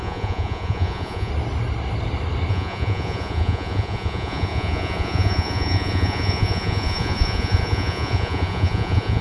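British Rail Class 153 diesel railcars' underfloor diesel engines running with a steady low rumble. About halfway through, a high-pitched wheel squeal comes in for a few seconds as the approaching unit creeps into the platform.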